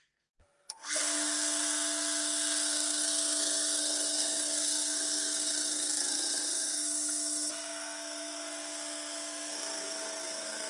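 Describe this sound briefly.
A few light clicks as the blade is set in its clamping jig.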